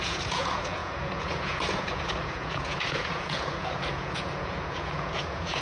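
Tennis rally on a clay court: rackets striking the ball and the ball bouncing, heard as sharp, irregular pops about once a second over a steady low hum.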